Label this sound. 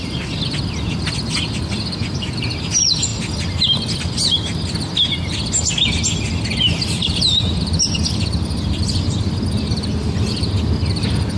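bird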